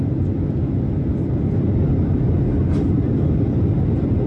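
Airliner noise heard from inside the cabin: a steady, loud low rumble of engines and rushing air, swelling a little about two seconds in.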